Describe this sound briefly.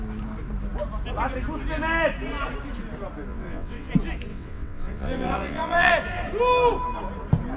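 Men shouting and calling at a distance across an open football pitch during play, in two bouts of calls, with a couple of brief low thumps in between.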